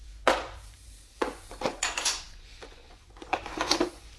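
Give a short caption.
Plastic clicks and clatter of a hot glue gun being handled and taken out of its plastic case, about half a dozen sharp knocks, over a steady low hum.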